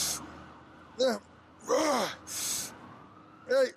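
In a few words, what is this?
breathing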